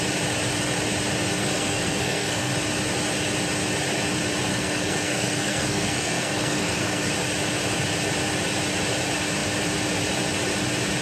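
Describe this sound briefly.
Steady, unchanging running noise of aircraft power machinery beside a parked Fokker 100 airliner, with one constant hum under a wide rushing sound.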